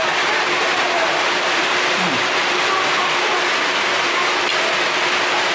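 Steady, even background hiss of room noise, with a light click near the end.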